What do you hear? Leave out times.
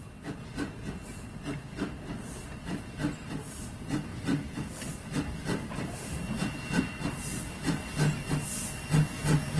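Steam locomotive NM25 working past with steady exhaust beats that grow louder as it approaches.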